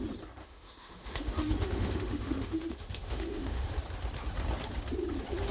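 Pigeons cooing in several bouts, over a steady low rumble.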